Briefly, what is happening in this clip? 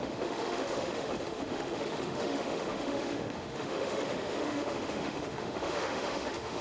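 Passenger train rolling along the track, heard from the outside of a coach: a steady rumble of wheels on rail with scattered clicks over the rail joints.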